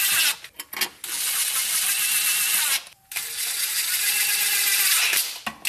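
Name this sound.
cordless drill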